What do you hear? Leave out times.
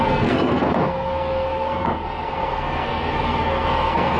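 Tractor engine running under load, banging away.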